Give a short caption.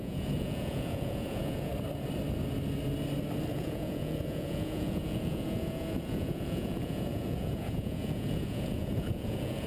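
Mazda MX-5 NB's 1.8-litre four-cylinder engine at full throttle on track, its pitch climbing through each gear and dropping back at the upshifts, over heavy wind and road noise on the car-mounted camera.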